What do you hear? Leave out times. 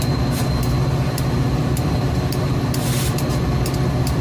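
A Metra EMD F40PH diesel locomotive standing at the platform with its engine running. It makes a loud, steady low drone with a few faint steady tones above it.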